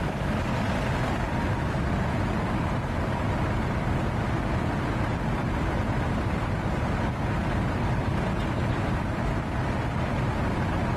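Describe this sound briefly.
Engines of several vintage tractors running steadily as they drive past one after another in a procession.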